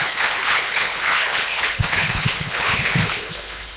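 An audience applauding with hand claps. The applause dies away near the end, and a few low thumps come through about two to three seconds in.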